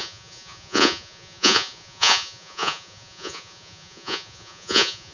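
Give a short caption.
Close-up chewing of a full mouthful of chalk.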